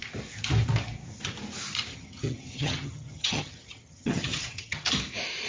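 Footsteps climbing carpeted stairs: a run of dull, uneven thumps, about two a second.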